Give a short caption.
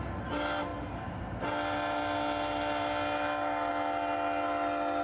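SunRail MotivePower MP32PH-Q diesel locomotive sounding its horn for a grade crossing.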